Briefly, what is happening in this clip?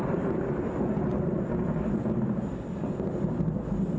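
A long roll of thunder from a dry thunderstorm.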